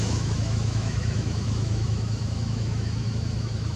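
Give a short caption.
A steady low motor hum, slowly fading, with a faint steady high tone above it.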